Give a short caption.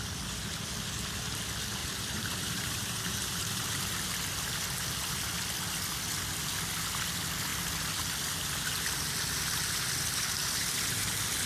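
Small rock waterfall of a backyard koi pond, water splashing steadily into the pond, with a couple of brief low thumps.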